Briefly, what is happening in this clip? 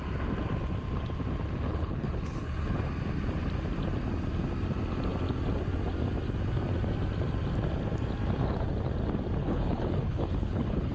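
BMW R1100RT boxer-twin motorcycle riding at road speed, its engine rumble mixed with heavy wind buffeting on the microphone and spray from the wet road.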